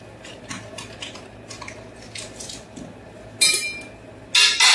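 Kitchen utensils and cookware clicking and clinking lightly, then three short, louder rasping noises near the end.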